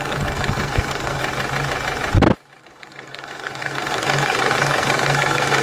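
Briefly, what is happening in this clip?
Small homemade brass twin-cylinder, double-acting steam engine running fast on live steam, with a rapid, even pulsing chuff and clatter as it drives a small DC motor as a generator.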